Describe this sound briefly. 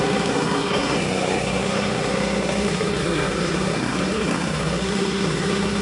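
Cat RP12000E portable generator's engine running steadily at full speed with the idle control still off.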